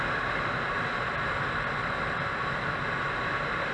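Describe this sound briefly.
Motorcycle riding at a steady cruising speed: an even rush of wind and road noise mixed with the engine's steady drone, with no change in speed or gear.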